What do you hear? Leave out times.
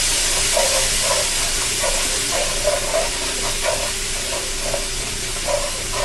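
Ginger-garlic paste frying in hot oil in a non-stick wok, stirred with a wooden spoon.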